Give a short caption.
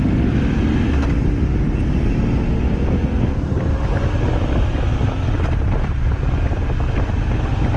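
Triumph Tiger Explorer 1200's three-cylinder engine running on the move, with wind rush.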